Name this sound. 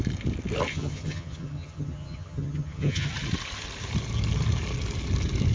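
pouring water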